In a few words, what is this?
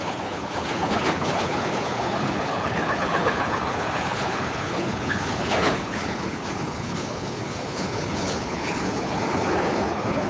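train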